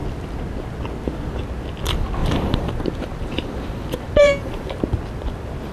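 A person chewing a mouthful of crispy breaded chicken sandwich close to the microphone, with scattered small crunches and mouth clicks. About four seconds in, one short, loud pitched note stands out as the loudest sound.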